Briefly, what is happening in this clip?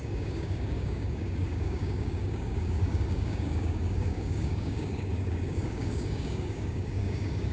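Freight train cars rolling past, double-stack container well cars among them: a steady, continuous rumble of steel wheels on rail.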